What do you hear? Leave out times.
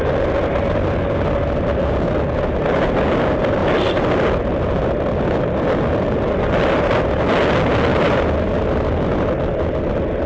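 Motorcycle ridden at road speed: wind buffeting the mounted microphone, with the engine and tyres running underneath as a loud, steady rumble.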